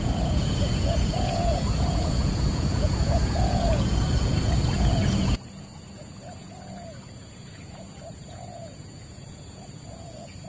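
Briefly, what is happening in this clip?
Outdoor ambience.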